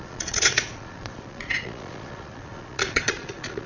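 A small hex screw and a hex screwdriver clicking and clinking against the metal camera top plate as the screw is fitted, in a few brief spells of light clicks.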